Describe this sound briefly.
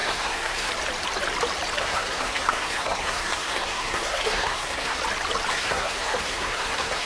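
River water flowing steadily, an even babble of small gurgles and splashes with no pauses.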